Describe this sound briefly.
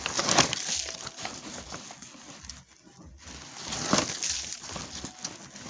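Dry bean pods and husks rustling and crackling in a woven basket as they are stirred and picked through by hand, in uneven bursts.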